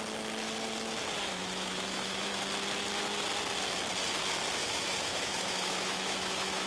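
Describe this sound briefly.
Single-seater race car's engine at speed, heard from on board: its note climbs slowly through each gear and drops abruptly at each upshift, over a constant rush of wind and road noise.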